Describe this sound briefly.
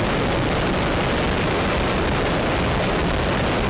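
Dense, unbroken barrage of firecrackers from a Fallas mascletà, the bangs so fast they merge into a continuous roar that overloads the microphone.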